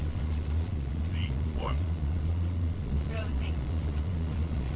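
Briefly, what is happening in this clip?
An Airbus A330-200 on its takeoff roll, heard from inside the cockpit: a loud, steady low rumble of the engines at takeoff thrust together with the wheels on the runway.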